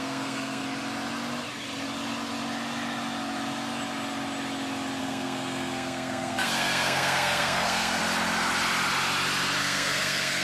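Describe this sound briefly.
Dodge Ram pickup's engine held at high revs in a burnout, the rear tyres spinning with a steady hiss of tyre noise.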